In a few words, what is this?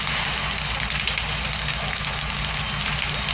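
fire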